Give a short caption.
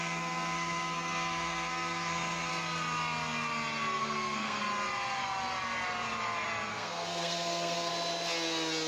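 Electric planer motor running at speed with no wood being cut, a steady hum.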